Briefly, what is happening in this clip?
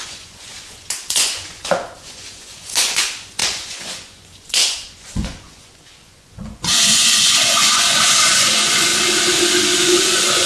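A few light knocks as sunflower stems and a stoneware crock are handled on a kitchen counter.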